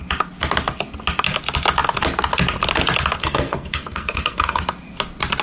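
Typing on a Royal Kludge RK100 keyboard fitted with hand-lubed Gateron Red linear switches and stabilizers greased with dielectric grease: a fast, continuous run of keystrokes with a brief lull near the end.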